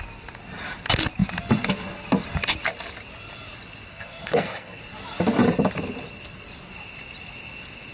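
Clicks and knocks of a propane gas regulator being pushed onto a gas bottle's valve, then a sharp squirt and a short burst of squirts from a trigger spray bottle as washing-up liquid is sprayed on the joint to check it for leaks.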